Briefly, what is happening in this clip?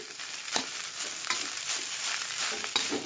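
Food frying in hot oil in a pan.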